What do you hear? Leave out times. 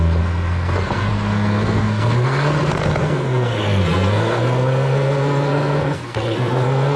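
Big-rig semi truck's diesel engine revving hard under load during a burnout, belching black smoke.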